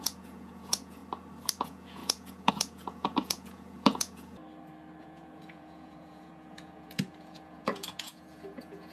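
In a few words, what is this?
plastic crinkling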